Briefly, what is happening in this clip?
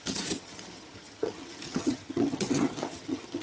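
Kittens scrambling in and on a wicker basket: irregular light scratching, clicking and creaking of claws on the wicker and paws on the tile floor, with a few louder knocks as the basket is shoved and tipped over.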